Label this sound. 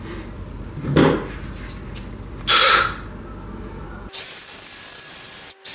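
spray can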